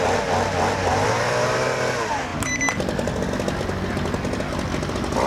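A motor revving, its pitch rising and falling twice, with a short high beep about two seconds in.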